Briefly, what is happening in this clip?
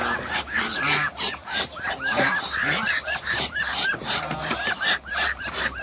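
Domestic geese honking with ducks calling: a steady run of short, repeated calls, over scattered clicks.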